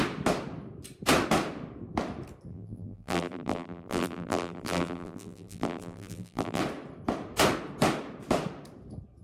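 Gunfire on a covered range: many sharp shots with ringing tails, often only half a second apart, thinning out near the end. The shots come faster than one single-action revolver can be cocked and fired, so more than one gun is firing.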